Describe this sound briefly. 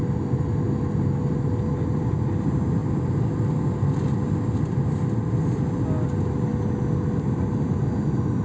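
Steady roar of jet airliner cabin noise, from the engines and the airflow, heard inside the cabin as the plane descends toward landing.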